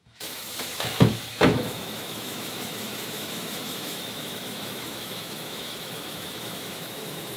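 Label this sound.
water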